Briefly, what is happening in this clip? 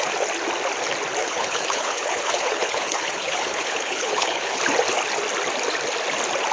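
Small rocky river flowing through a gorge: a steady rush of water, flecked throughout with small gurgles and splashes.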